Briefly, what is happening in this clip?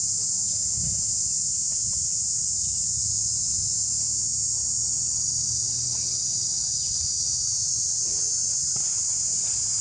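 Loud, steady, high-pitched insect chorus droning without a break from the trees.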